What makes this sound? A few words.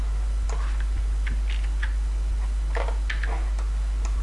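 computer mouse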